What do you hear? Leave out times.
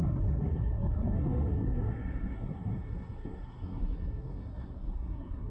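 Electric motor and pusher propeller of a Wing Wing Z-84 RC flying wing.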